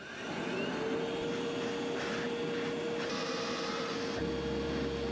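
Small electric motor spinning up, rising in pitch over about a second, then running steadily with a constant hum and a hiss.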